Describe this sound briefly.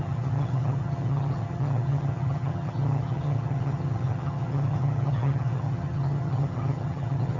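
Aquarium filter running: a steady low hum.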